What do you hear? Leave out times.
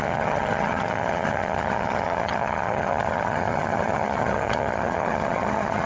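Distant powered paraglider's paramotor engine droning steadily and faintly overhead.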